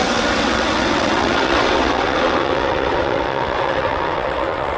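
Airbus A320 jet airliner's engines at approach power, a loud rush with a faint steady whine as the plane passes just overhead on final approach, gear down. The sound slowly fades and loses its hiss as the jet moves away toward the runway.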